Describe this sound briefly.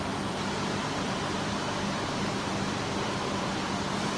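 Shinkansen train of E5 and E3 series cars at the platform.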